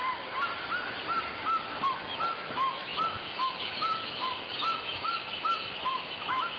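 Tropical forest ambience: a steady background hiss with a rapid run of short, arched chirping calls, about two or three a second, alternating between two pitches.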